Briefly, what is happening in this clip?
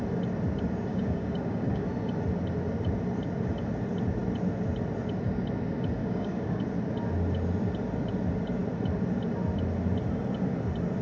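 Passenger train rolling slowly past.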